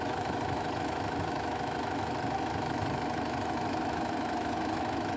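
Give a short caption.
Kubota tractor's diesel engine running steadily.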